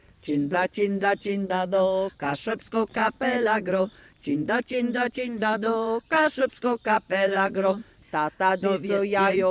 Loryniec - Piosenka Czindo-czindo
Nagrania z badań w ramach projektu : "Dźwiękohistorie. Badania nad pamięcią dźwiękową Kaszubów".